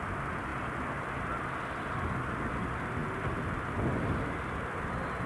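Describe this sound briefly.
A steady, engine-like drone with outdoor background noise and faint voices.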